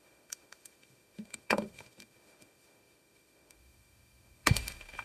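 Shattered iPhone 12 back glass being snapped off by hand: a few sharp cracks and clicks, the loudest a sudden crack with a low thump near the end.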